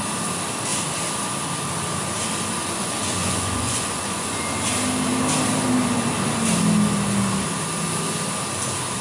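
Small drum coffee roaster running at the cooling stage, its fan and motor making a steady whir while the freshly roasted beans cool in the tray. A few light clicks come from the beans being stirred by hand.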